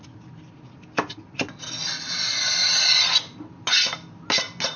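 A kitchen knife chopping tomato on a plastic cutting board, three strokes, then a long scrape of about a second and a half as diced tomato is gathered across the board. Near the end come a few sharp knocks as the board is tipped over a ceramic bowl and the pieces slide in.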